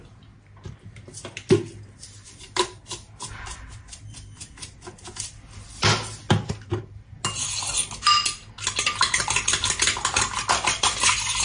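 Metal cutlery clinking and tapping against dishes, a few scattered knocks at first. From about halfway through comes a quick, steady run of clinks and scrapes as a utensil stirs briskly in a ceramic bowl.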